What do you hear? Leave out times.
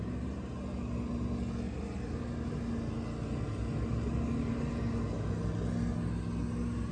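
Truck engine running steadily under load, heard from inside the cab as it drives through a mud pit.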